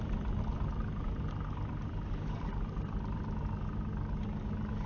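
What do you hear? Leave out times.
Outboard motor idling with a steady low hum.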